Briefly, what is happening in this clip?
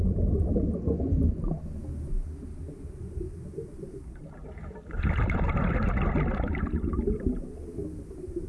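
Scuba breathing heard underwater.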